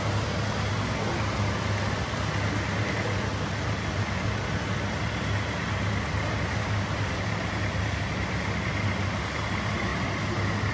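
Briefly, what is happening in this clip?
Radio-controlled model truck running with a steady engine-like sound and a low hum.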